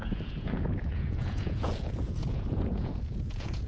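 Strong wind buffeting the microphone in a steady low rumble, with scattered crunches of footsteps on a crust of ice and sleet over snow.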